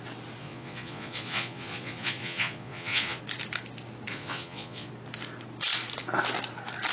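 Trading cards and a foil pack wrapper handled by hand, crinkling and crackling in a run of sharp little crackles, with two louder rustles near the end.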